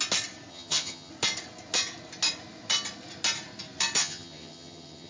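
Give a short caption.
Metal spatula striking and scraping on a large flat metal griddle (tawa) while egg-coated shami burger patties are turned.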